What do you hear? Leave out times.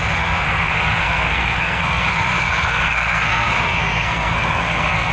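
An Airbus A319's twin jet engines run at low power while the airliner taxis, giving a steady whine over a low rumble.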